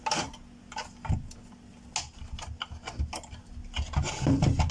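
Plastic spudger prying at the plastic clips of a graphics card's cooler shroud: irregular small clicks and scrapes of plastic on plastic, with a louder cluster of clicks about four and a half seconds in.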